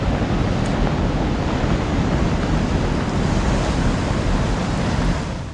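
Strong wind buffeting the microphone in a steady low rumble, over the wash of waves breaking on a rocky shore.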